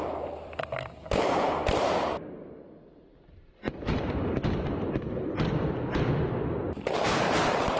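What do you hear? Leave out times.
Volleys of loud gunshots and bangs, rapid and sharp, each with a ringing tail.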